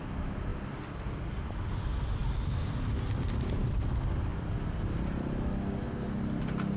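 Steady low outdoor rumble, with a faint high whine from an electric brushless RC motorcycle motor rising about two and a half seconds in.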